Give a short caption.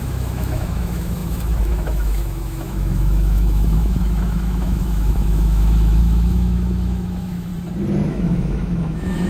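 A Nissan GQ Patrol 4WD driving over a rough grassy track, its engine running in a steady low rumble heard close from the bonnet.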